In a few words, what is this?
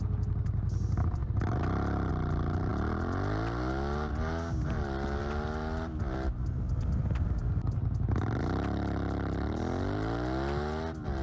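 motorcycle engine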